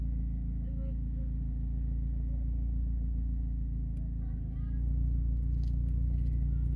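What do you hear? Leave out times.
Steady low drone inside the cabin of a 2001 Saab 9-5 Aero rolling slowly in a low gear, its turbocharged four-cylinder engine and tyres heard from inside the car.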